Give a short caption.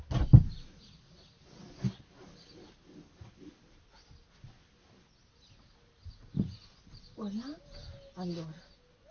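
Scattered knocks, bumps and rubbing of someone cleaning by hand low down by a camper's open fridge.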